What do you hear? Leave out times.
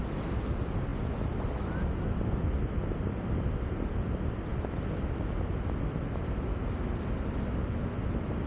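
Steady rumble of wind and road noise on the microphone of a camera riding on a moving car.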